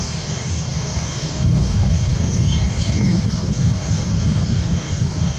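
Steady low background rumble, a little louder from about one and a half seconds in, with a brief faint high tone near the middle.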